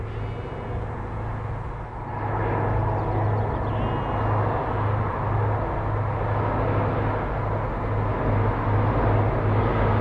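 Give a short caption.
InterCity 125 High Speed Train's diesel power cars running past at a distance: a steady low engine drone, with birds chirping now and then.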